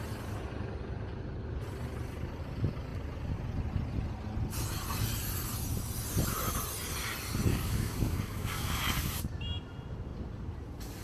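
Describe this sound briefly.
City street traffic: a steady low rumble of passing vehicles.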